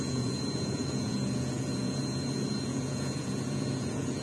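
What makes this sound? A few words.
excavator engine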